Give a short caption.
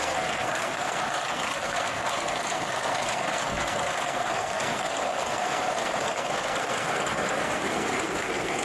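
KD 100 rice milling machine with an added rice-bran sieve running steadily, belt-driven by a small engine while it mills.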